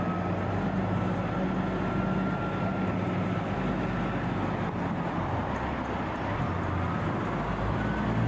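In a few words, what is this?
fire engine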